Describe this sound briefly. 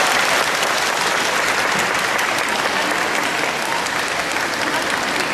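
Audience applauding.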